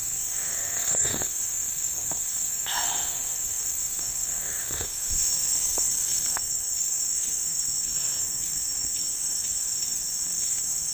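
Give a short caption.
Steady high-pitched drone of forest insects.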